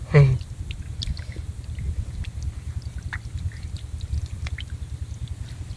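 Soft, scattered wet clicks and ticks as hands pick small fish off wet mud, over a low steady rumble. A short vocal sound comes about half a second in.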